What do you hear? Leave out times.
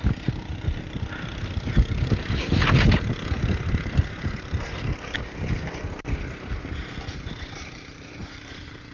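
Irregular low thumps of a horse moving through soft arena sand.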